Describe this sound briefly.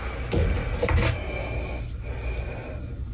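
Low steady room hum with a few soft knocks.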